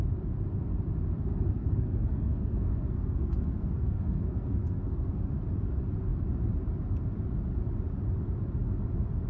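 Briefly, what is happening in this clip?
Car driving on the road.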